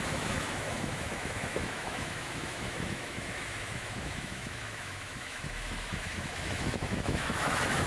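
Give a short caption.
Water rushing and splashing against a Mitsubishi L200 pickup as it wades through a flooded track, heard from inside the cab.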